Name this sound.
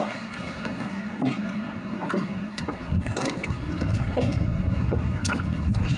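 boat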